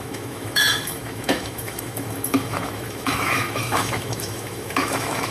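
A steel spoon stirring a thick, simmering rice-and-jaggery pudding in a stainless steel pot, with a few scattered clinks of the spoon against the pot, the sharpest about a second in.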